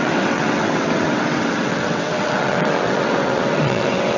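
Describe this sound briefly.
Steady city street hum with a constant mechanical drone, like an idling engine or a ventilation unit, holding one pitch throughout.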